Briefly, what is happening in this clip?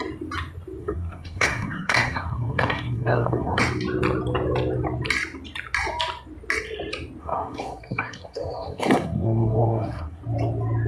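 Close-up eating sounds from two people eating with their hands: wet chewing, lip-smacking and slurping of spaghetti and fried chicken, many short sharp clicks.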